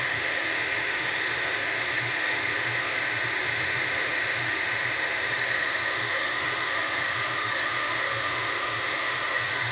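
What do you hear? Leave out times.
A few knocks and clicks.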